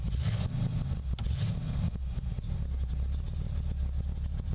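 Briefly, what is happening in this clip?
1979 Ford Bronco V8 idling, heard from inside the cab.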